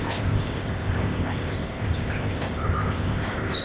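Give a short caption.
High-pitched chirping: many short, rising chirps in irregular runs over a low, steady outdoor rumble.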